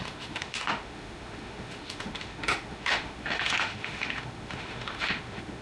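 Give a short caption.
Kitchen scissors snipping open a vacuum-sealed plastic pack of raw salmon, with the stiff plastic crinkling as it is pulled apart.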